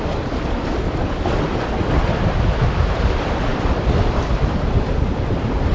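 Small sea waves washing and splashing against rocks. Wind buffets the microphone in a steady low rumble.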